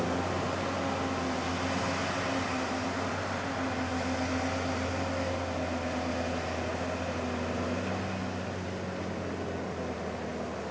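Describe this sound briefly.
Diesel engine of a loaded forestry forwarder running under load as the machine drives on tracked bogie wheels through soft, wet ground.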